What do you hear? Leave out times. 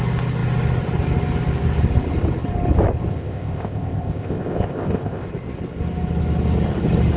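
Diesel engines of on-track railway maintenance machines, a tamper and a VolkerRail vehicle, running as they pass at low speed.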